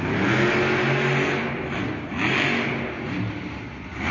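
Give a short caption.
Stone Crusher monster truck's supercharged methanol V8 engine revving hard, surging up and falling back in pitch several times as the truck is driven through freestyle tricks.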